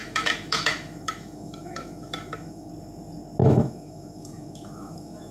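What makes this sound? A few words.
spoon and glass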